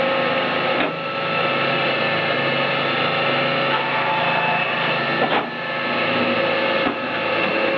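Electro-hydraulic firewood processor running in full-auto: its 7.5 kW electric motor and hydraulic pumps give a steady hum with several constant tones. Four short sharp clacks cut in, one about a second in and three in the last few seconds.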